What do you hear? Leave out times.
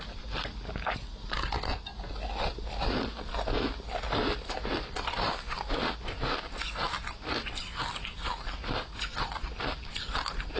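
Shaved ice being bitten and chewed: dense crunching and crackling as the ice breaks between the teeth.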